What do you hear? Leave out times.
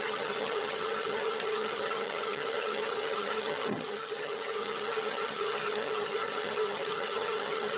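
Electric stand mixer running steadily as it kneads bread dough, a constant motor hum.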